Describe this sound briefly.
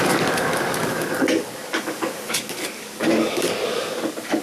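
Model railway freight train running past close by: the locomotive's small electric motor whirs and the tank wagons' wheels click over the rail joints.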